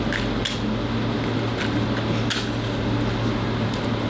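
A few light clicks and taps from a cardboard safety-match box being opened and a match being taken out, four in all and spread over about two and a half seconds. A steady low hum of an air conditioner runs underneath.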